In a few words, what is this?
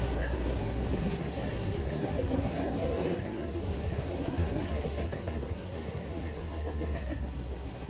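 freight train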